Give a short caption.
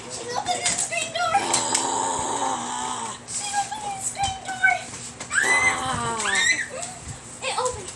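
Children's voices talking and calling out.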